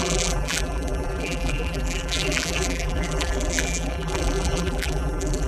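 Open-air pond-side background with faint bird chirps, broken by a few sharp clicks and, near the end, a short burst of clothing rustle against the microphone as the angler handles his ultralight spinning rod.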